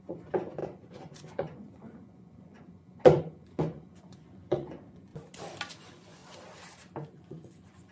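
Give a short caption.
Hammering on wood.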